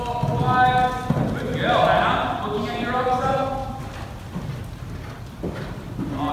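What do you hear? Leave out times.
Horse's hoofbeats on the soft dirt footing of an indoor riding arena as it canters a jump course.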